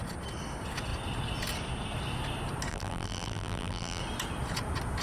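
Outdoor background: a steady low rumble with faint bird chirps, and a few small sharp clicks from hands working a screw and hardware on the e-bike's metal frame.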